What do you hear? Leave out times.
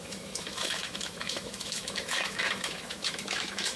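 Handling noise: a foil cream-cheese wrapper crinkling as it is worked and scraped, with a few sharp clinks and knocks of cookware.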